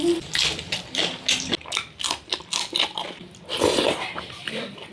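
Close-up eating sounds of instant noodles being chewed: irregular wet clicks and smacks of the mouth, with a longer sucking sound about four seconds in as noodles are drawn in.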